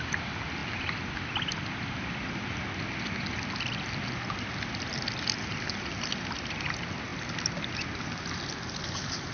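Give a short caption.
Ducklings peeping.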